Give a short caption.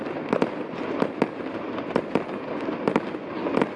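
Fireworks display.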